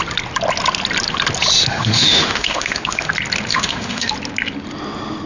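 Water dripping and trickling in quick, irregular drops, dying away about four and a half seconds in.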